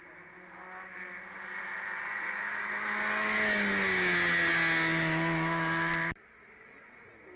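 Hatchback race car's engine at high revs growing louder as it approaches, with tyre hiss off the wet road, its pitch dropping as it passes close by. The sound cuts off abruptly about six seconds in, leaving a fainter engine further away.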